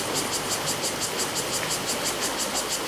Cicadas sound, Traffic Sound, Very hot weather
Zoom H2n MS+ XY
Taitung County, Guanshan Township, 東8-1鄉道65號, 7 September 2014, ~12:00